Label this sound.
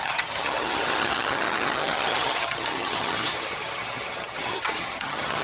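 vacuum cleaner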